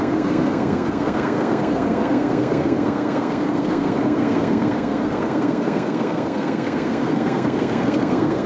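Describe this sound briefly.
10.25-inch gauge miniature railway train on the move, heard from an open passenger carriage: a steady rumble of carriage wheels running on the rails.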